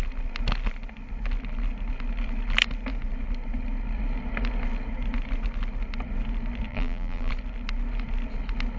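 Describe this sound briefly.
Bicycle riding on a paved street, heard through a handlebar-mounted camera: a steady low rumble of wind and road vibration, with scattered sharp clicks and ticks.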